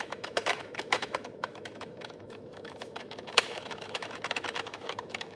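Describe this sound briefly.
Continuous typing on a Nubwo NK-30 rubber-dome (dome-switch) gaming keyboard: a dense stream of key clicks.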